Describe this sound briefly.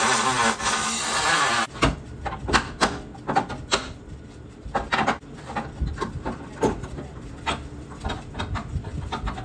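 Cut-off wheel grinding through the steel top of a car's frame rail, with its pitch wavering under load.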